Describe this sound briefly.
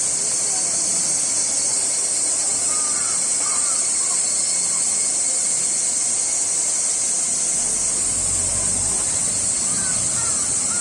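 Steady high-pitched drone of summer insects.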